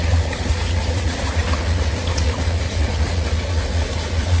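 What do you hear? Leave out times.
Shallow water running steadily around hands and legs in a muddy pond channel, a continuous rushing with a low rumble underneath.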